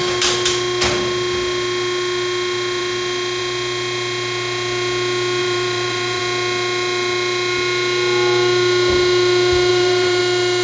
Soundscapes > Other
cardboard baler at work running on a small load, I wish I had of recorded it when I was full of stuff, but maybe next time